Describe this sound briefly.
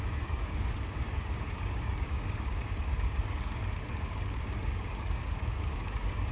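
Vintage tractors ploughing at a distance, their engines a steady low rumble.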